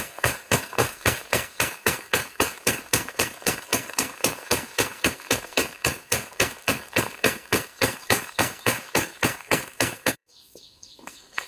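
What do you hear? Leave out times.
Machete chopping and knocking at a papery ant nest on a branch, breaking it open for the ant eggs: short runs of sharp strikes.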